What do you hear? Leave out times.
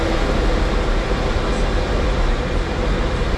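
Steady cockpit noise of an Airbus A310 on the ground: engine and airflow rumble with a faint steady hum running through it.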